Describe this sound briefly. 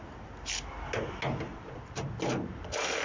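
Scattered sharp clicks and knocks of hand tools and bolts being handled at a van's bonnet hinge.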